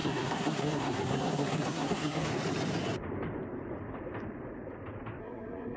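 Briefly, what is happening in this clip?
Steam locomotive chuffing in a quick even beat.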